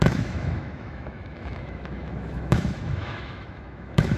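Aerial firework shells bursting overhead: three sharp booms, each followed by a rumbling echo.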